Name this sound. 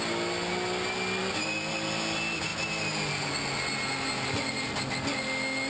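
race car engine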